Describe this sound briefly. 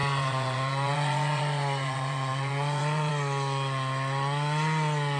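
Two-stroke chainsaw held at high revs while its bar cuts through a log, the engine pitch wavering slightly under the load.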